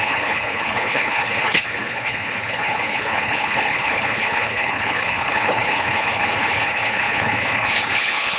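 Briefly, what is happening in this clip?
Table saw's circular blade running steadily.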